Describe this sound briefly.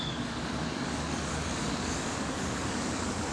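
Steady wash of city traffic from many cars and buses running on a busy square.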